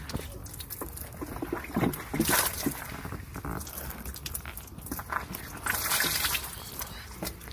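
Water wrung from a washcloth streaming down a bather's legs and splashing onto wet mud, with the loudest splashes about two and a half seconds in and again around six seconds in, and light trickling between them.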